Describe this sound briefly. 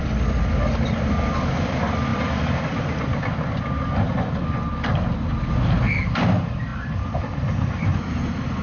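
Heavy earthmoving machine's engine running steadily, with its reversing alarm beeping at an even pace in several stretches.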